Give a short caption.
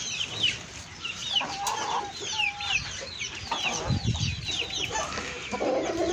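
Aseel hens clucking softly and repeatedly as they feed, over constant high-pitched chirping, with a few sharp knocks.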